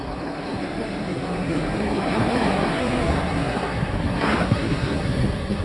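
Surf breaking and washing up a sandy beach, with wind buffeting the microphone. The noise swells toward the middle, with a brief louder surge about four seconds in.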